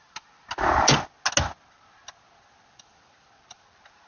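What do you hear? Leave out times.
Car keys jangling at the ignition.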